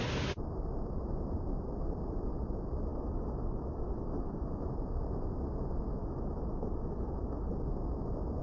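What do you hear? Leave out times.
Steady rushing roar of a waterfall pouring over a rock ledge into a churning pool.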